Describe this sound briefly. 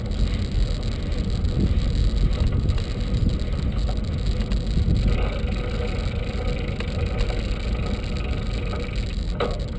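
Bicycle rolling along a paved path, a steady low rumbling road noise picked up by a camera mounted on the bike.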